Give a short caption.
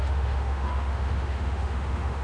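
Outdoor ambience: a steady low rumble, with faint short chirps of small birds here and there.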